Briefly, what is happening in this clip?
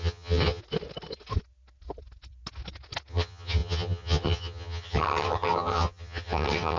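Hand tools and metal parts being worked on the underside of the engine while the replacement starter motor is fitted.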